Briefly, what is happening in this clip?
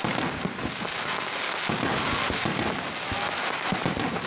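Fireworks launching and bursting in rapid succession: a dense, near-continuous volley of sharp bangs and crackles that breaks out suddenly and keeps going.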